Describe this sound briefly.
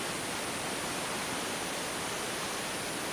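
Dustless (wet abrasive) blasting nozzle running continuously against an aluminum boat hull: a loud, steady hiss of compressed air, water and abrasive, strongest in the highs, as the hull surface is prepped for paint.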